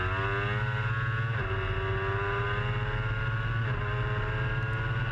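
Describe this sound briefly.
Onboard sound of a racing superbike's engine at full race pace.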